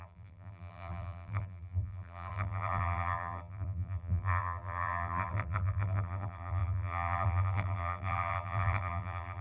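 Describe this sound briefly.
Water rushing and slapping along the hull of a Lightning sailboat under sail, swelling and fading as the boat moves through the waves, with a low rumble and irregular thumps from the bow meeting the water.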